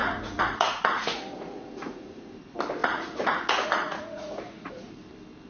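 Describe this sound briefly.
Table tennis ball clicking off the table and the racket in short stop and push strokes, the racket faced with TIBHAR Hybrid K3FX rubber: three quick runs of light, sharp clicks, each a few exchanges long.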